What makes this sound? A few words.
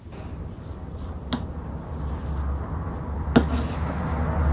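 espresso machine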